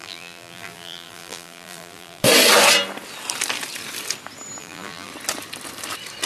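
A short, loud rush of water poured into an aluminium pot of simmering tomatoes and cashews, about two seconds in, followed by scattered light clicks of a metal ladle against the pot.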